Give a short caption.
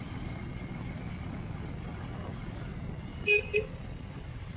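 Motorcycle engine running steadily under the rider, with wind and road noise.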